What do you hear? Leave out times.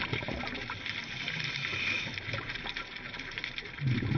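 A scuba diver breathing out through the regulator.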